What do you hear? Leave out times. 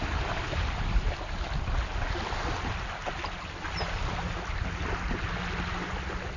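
Small waves washing onto a sandy shore, with wind buffeting the microphone in a steady low rumble.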